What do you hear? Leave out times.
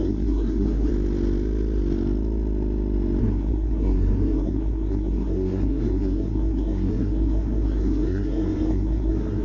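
Superbike engine running at low revs.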